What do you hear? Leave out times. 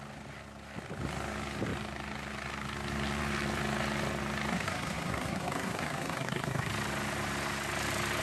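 Medical helicopter's rotor and turbine engine running steadily as it descends and touches down on a helipad. The sound dips briefly.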